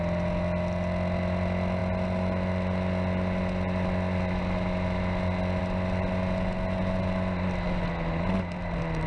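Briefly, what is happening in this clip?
Open-wheel formula race car's engine heard from a camera mounted on its roll bar, held at high revs.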